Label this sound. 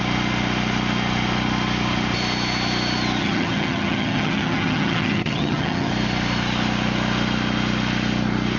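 generator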